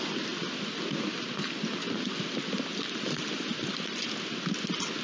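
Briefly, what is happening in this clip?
Wild boars moving and nosing about on stony ground around a water trough: irregular small clicks and taps over a steady hiss.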